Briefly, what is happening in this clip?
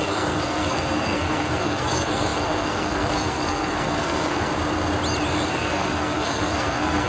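Outdoor woodland ambience: faint, short bird chirps come and go over a steady hiss and a low hum.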